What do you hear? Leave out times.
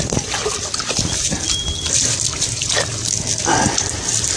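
Water poured from a bottle splashing over a husky-pointer mix dog's back and onto the grass, mixed with sounds from the dog itself and a few short clicks.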